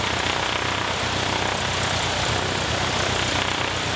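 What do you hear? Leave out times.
Cessna 172's piston engine and propeller running steadily.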